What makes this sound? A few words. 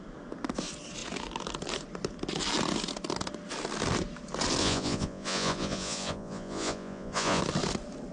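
snow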